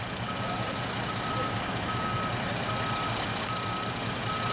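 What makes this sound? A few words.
back-up alarm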